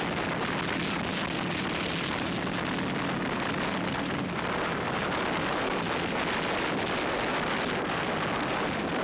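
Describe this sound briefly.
Motorcycle engine running at a steady cruising speed, its low steady hum under heavy wind noise on the microphone.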